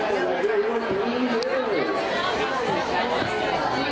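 Several people talking at once, their voices overlapping into steady chatter with no one voice standing out.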